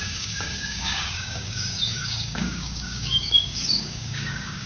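Small birds chirping in short, scattered calls over a steady low outdoor background hum, with a few faint knocks.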